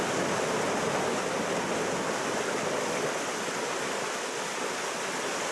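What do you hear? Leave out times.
Eel River floodwater rushing over a low dam and churning below it: a loud, steady rush of whitewater.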